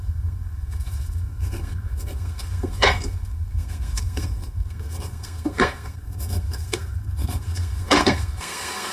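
A pointed marking tool scratching lines into MDF board along a steel ruler, with three sharp clicks. About a second before the end it gives way to the steady hum of a running power tool.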